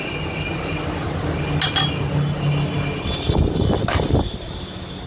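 Metal parts of a 7 kg breaker hammer's crankshaft and gear assembly clinking against the steel bed of a hydraulic press, a few sharp clinks a second or so apart.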